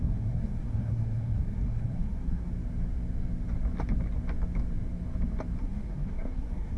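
Steady low hum, with a few sharp computer keyboard keystrokes a little past halfway through as text is typed into a field.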